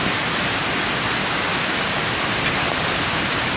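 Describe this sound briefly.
Steady rushing of a forest stream, an even hiss of water that does not change, with a few faint clicks.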